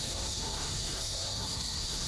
延平公園, Taoyuan Dist. - walking in the Park
walking in the Park, Cicada cry, traffic sound